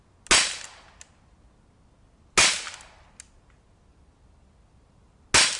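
Gamo P25 CO2 air pistol fired three times, about two and three seconds apart, each shot a sharp crack like a gunshot with a short fading tail. A faint click follows the first two shots a little under a second later.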